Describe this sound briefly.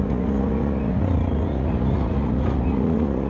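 Can-Am Outlander 1000 XT-P ATV's V-twin engine running under way.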